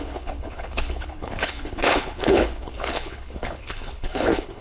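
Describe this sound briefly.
A woman eating hot and sour sweet potato glass noodles up close: wet chewing and mouth clicks throughout.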